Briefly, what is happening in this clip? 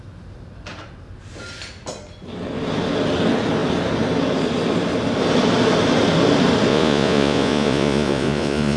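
A few clicks.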